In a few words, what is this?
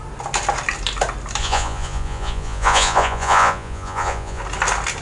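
kitchen utensils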